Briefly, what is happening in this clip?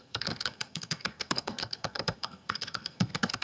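Typing on a computer keyboard.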